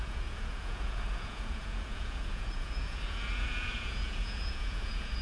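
Wind rumbling on the microphone over the faint whir of a quadcopter's electric motors and 10x5 propellers, which grows louder for a moment about two and a half to three and a half seconds in.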